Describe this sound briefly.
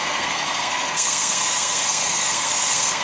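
Siphon-feed compressed-air spray gun hissing steadily as it sprays a tinted mahogany finish coat, with an air compressor running.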